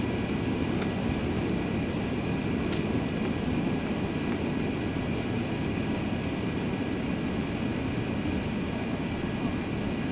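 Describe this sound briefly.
Steady cabin rumble inside an Airbus A380-800 taxiing.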